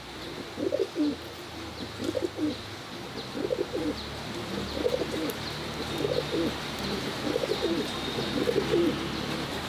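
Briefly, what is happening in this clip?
Bird calls.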